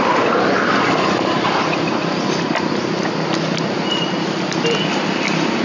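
Outdoor background with the steady low hum of a distant motor, broken by a few sharp clicks, the loudest about halfway through, and two brief high peeps a little later.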